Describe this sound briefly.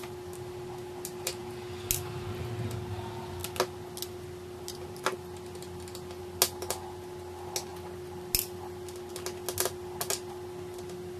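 Small Phillips screwdriver and tiny screws clicking against the LG G3's plastic rear housing as the screws are backed out.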